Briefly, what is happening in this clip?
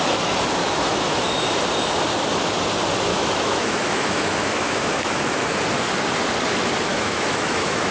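Rushing water of a mountain headwater stream, a steady rush throughout.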